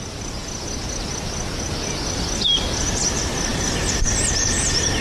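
Outdoor nature ambience slowly getting louder: a steady background hiss with a continuous high insect trill and scattered short bird chirps. A single low thump about halfway through is the loudest sound.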